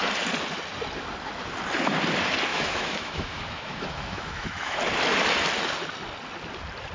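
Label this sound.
lake waves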